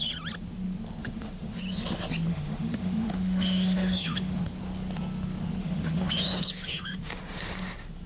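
Miniature dachshund giving short, high-pitched squeaky whines, four brief bursts, while playing with a rubber ball, over a steady low hum.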